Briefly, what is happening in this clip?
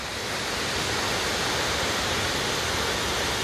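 Shōmyō Falls, a very tall waterfall, pouring down: a steady, loud rush of falling water and spray.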